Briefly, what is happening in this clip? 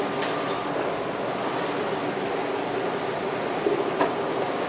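Steady background noise of a fish market, with a few light knocks on the wooden cutting board as the filleting knife is handled.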